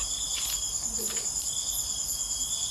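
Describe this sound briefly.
Insects chirping steadily: a continuous high trill.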